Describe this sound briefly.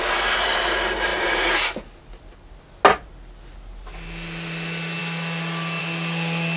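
Small hand plane shaving the edge of a gray MDF strip in several short scraping strokes.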